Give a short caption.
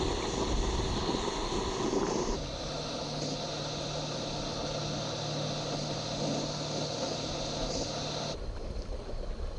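Outdoor summer ambience cut together from several takes.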